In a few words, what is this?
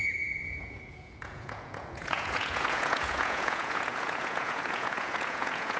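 applause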